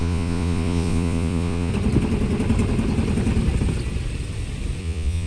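Small engine of a wooden outrigger boat running steadily, then throttled back about four seconds in as the boat slows.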